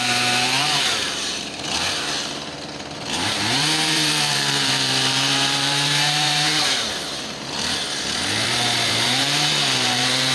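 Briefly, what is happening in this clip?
Gas chainsaw cutting up the branches of a fallen tree, revving up for each cut and dropping back between cuts, about half a dozen times.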